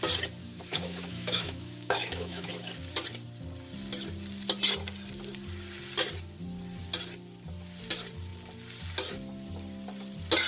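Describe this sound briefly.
Metal spatula scraping and clanking against a steel wok as diced pumpkin and scrambled egg are tossed together, over a steady sizzle of frying.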